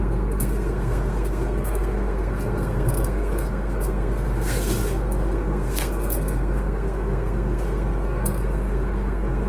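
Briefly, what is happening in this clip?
Steady low hum of background noise, with a few faint rustles and light clicks as craft materials such as ribbon and bangles are handled.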